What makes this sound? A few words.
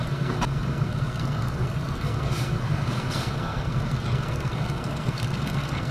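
egg cracking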